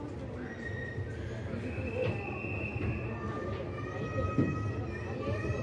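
People's voices on a busy railway platform over a steady low rumble, with several drawn-out high-pitched tones of about a second each.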